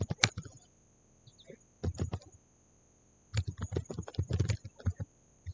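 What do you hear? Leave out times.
Typing on a computer keyboard: bursts of quick keystrokes with short pauses between them.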